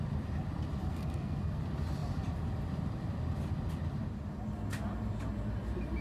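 Steady low rumble inside the cabin of an Airbus A350-900 on the ground near the gate, with a few faint clicks.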